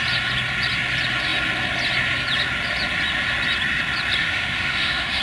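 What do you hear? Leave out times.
Many quick bird chirps over the faint, steady sound of a distant diesel-electric locomotive running as it approaches, a CFR 060-DA with a Sulzer engine.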